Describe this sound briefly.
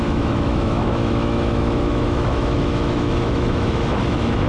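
Motorcycle engine running steadily on the move, its note drifting up and down a little.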